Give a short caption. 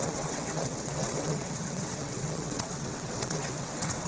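Miniature railway carriages rolling along the track: a steady rushing rumble of wheels on rail, with irregular clicks and clacks.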